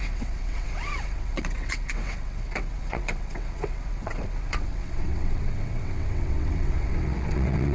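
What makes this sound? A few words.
car engine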